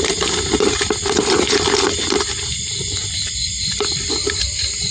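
Rustling and crackling of plant material being handled, with many sharp clicks, quietening to a few scattered clicks about halfway through.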